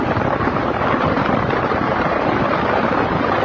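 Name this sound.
car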